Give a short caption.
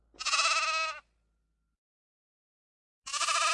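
Sheep bleating.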